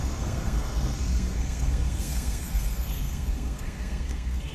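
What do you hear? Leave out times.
Low, steady engine and road rumble inside a car moving through city traffic.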